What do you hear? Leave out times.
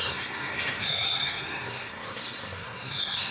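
Birds chirping and calling over a steady, high insect drone of crickets or cicadas.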